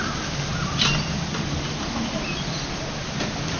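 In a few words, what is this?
outdoor ambience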